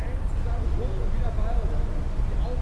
Mitte, Berlin, Germany - Berlin Mitte Fussballtraining
Fußball-training in Berlin Mitte.